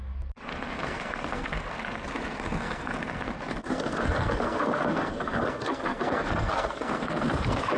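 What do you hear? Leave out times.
Mountain bike descending a rough dirt and gravel trail, heard from a camera on the bike or rider: tyres crunching over stones and the bike rattling over bumps, in a dense, uneven noise full of knocks, with wind rumbling on the microphone.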